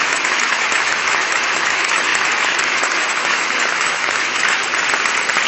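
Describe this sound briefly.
Audience applauding steadily and at length, a dense even clatter of many hands.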